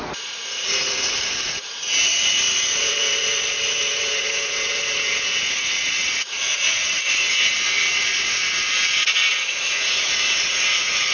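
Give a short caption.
A gouge cuts the outside of a large, kiln-dried pecan bowl spinning on a wood lathe, making a steady, loud hissing scrape.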